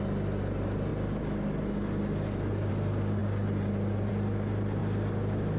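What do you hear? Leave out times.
Craftsman T130 riding lawn tractor's engine running steadily under load, with the mower deck engaged and cutting dry grass. The drone holds one even low pitch throughout.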